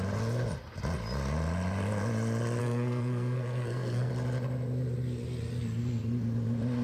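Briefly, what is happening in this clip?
Porsche GT3 Cup race car's flat-six engine revving up and down.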